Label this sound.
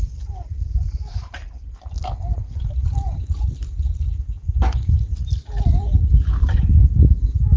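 livestock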